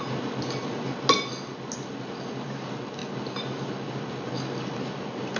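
Metal spoon and fork clinking against a ceramic plate while eating: a few scattered clinks, the loudest and most ringing one about one and a half seconds in, over a steady low background hum.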